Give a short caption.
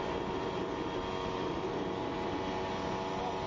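Small motorcycle engine running at steady cruising revs, with wind rushing over the microphone.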